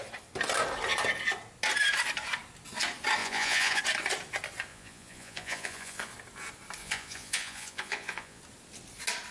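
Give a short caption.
Hard plastic housing parts of a joystick remote-control station being handled and fitted together: scattered clicks, knocks and clinks.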